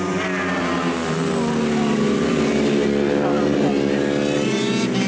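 Engines of two racing motorcycles running hard at high revs, close together, with their pitch climbing and dropping as the riders work the throttle and shift gears.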